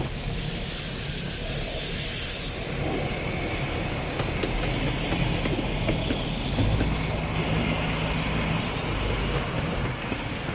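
Steam hissing from a 15-inch-gauge RH&DR steam locomotive as it backs slowly into the yard, with a low rumble that swells midway through and fades again.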